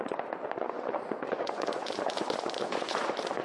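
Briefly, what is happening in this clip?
Many fireworks and firecrackers going off at once in a continuous barrage of bangs and pops.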